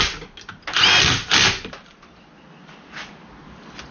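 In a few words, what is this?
tools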